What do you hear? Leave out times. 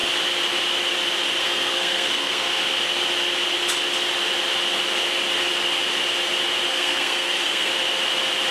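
Table saw and shop dust collector running steadily.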